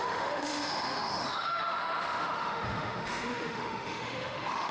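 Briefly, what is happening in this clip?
Indoor handball rally: the small rubber ball is struck by hand and smacks against the wall and floor again and again, with sneakers squeaking on the court between hits, all echoing in a large hall.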